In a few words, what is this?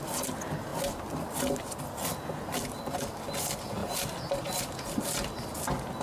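drawknife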